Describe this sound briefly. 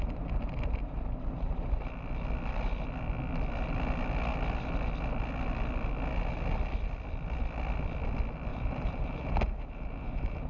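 Riding a motorbike at highway speed, heard from a camera on the bike: wind buffets the microphone over engine and road noise.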